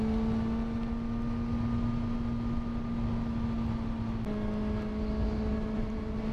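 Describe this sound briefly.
Kawasaki Ninja ZX-4RR's 399 cc inline-four accelerating hard.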